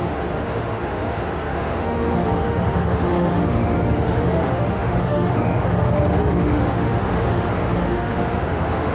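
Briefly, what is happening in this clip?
Insects, crickets among them, keep up a steady high trilling with a fainter chirp repeating at an even pace.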